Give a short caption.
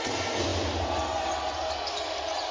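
Indoor basketball game: the ball bouncing on the hardwood court over steady crowd noise in a large, echoing hall.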